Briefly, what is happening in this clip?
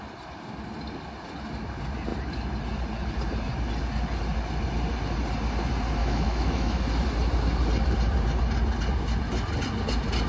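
BNSF diesel-electric locomotives pulling a freight train pass close by with a deep engine rumble.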